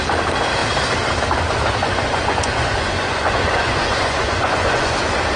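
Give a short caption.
Double-stack intermodal freight cars of a Norfolk Southern train rolling past, a steady rumble of steel wheels running over the rails.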